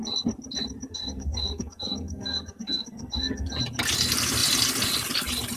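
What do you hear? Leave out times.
Water spraying onto a load of sheets in a Whirlpool Vantage top-load washer as the basket turns, an even rushing over a low motor hum.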